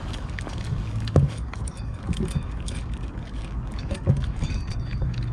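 Cats eating dry kibble from stainless-steel bowls: quick crunching and clicking of kibble and teeth against the metal, with two louder knocks on a bowl, about one and a half seconds in and again past four seconds. A low steady hum runs underneath.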